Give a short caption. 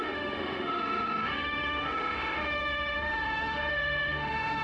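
A helicopter flying overhead, a loud steady rotor and engine drone.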